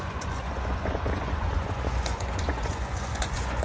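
Delivery truck's engine running, a steady low rumble.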